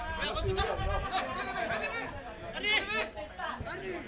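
Several voices talking and calling out at once, overlapping chatter with no single clear speaker.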